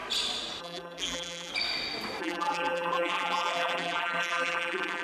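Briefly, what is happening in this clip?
Voices calling and shouting across a reverberant sports hall during play, with repeated knocks of a futsal ball being kicked and bouncing on the hard court floor.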